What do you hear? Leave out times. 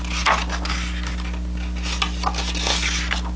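Paper pages of a hardcover picture book being turned: soft rustling.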